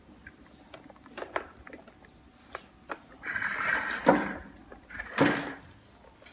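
Scattered light clicks and knocks of hands on a plastic baby-walker toy tray, becoming louder handling noise with a few sharper thumps in the second half.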